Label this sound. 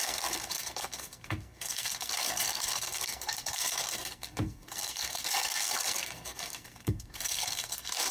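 card pack wrapper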